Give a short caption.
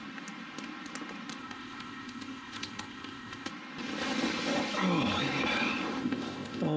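Small wood campfire crackling, with many scattered sharp pops and snaps over a steady low hiss.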